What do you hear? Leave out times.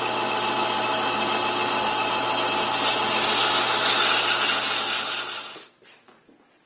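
Metal lathe running steadily with its chuck spinning a pulley, a steady mechanical hum with a whine of several fixed tones.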